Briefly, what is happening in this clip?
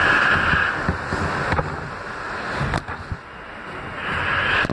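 R160B subway train running on elevated steel track, heard from inside the front car.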